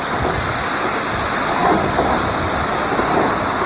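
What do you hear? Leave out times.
Steady rushing hiss in the cab of South African Railways Class 25NC steam locomotive 3501, an engine converted to burn oil.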